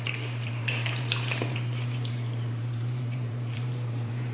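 A plastic drink bottle being uncapped and drunk from: a few faint clicks and swallowing sounds over a steady low hum.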